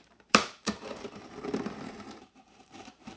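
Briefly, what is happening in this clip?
A large cardboard shipping box being handled and opened: packing tape torn off in strips and cardboard flaps rustling and scraping in irregular bouts, with several sharp knocks of the box against the table.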